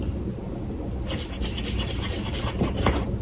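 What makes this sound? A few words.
paintbrush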